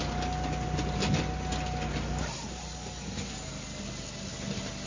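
Firewood processor with a 26.5 HP Kohler EFI engine running under load, with a steady whine. About halfway through, the sound changes to a high hiss as the saw bar starts cutting through a log.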